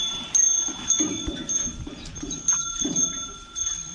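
Bells on a pair of bullocks ringing steadily as the animals start pulling a wooden-wheeled bullock cart, with irregular low knocks and rumble from the moving cart.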